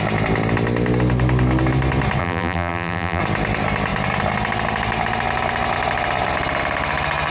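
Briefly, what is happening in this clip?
Yamaha F1ZR 116cc two-stroke engine running on its stand with a rattly, chattering beat.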